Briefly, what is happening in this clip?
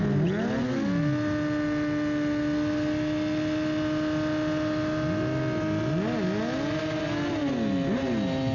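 Drag-racing motorcycle engines.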